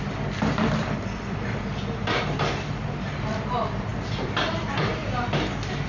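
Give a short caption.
Broom and dustpan knocking and scraping on a ceramic tile floor during sweeping: about six sharp knocks.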